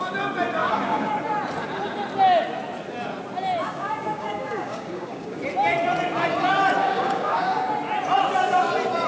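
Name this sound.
voices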